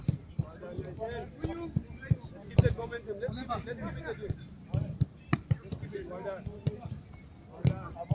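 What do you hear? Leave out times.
A football being kicked and caught in goalkeeper drills: repeated sharp thuds at irregular intervals.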